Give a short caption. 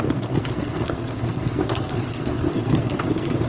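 Typing on a laptop keyboard: quick, irregular keystroke clicks in runs, with a few louder taps, over a steady low background hum.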